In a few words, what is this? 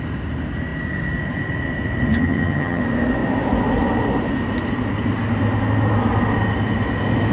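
engine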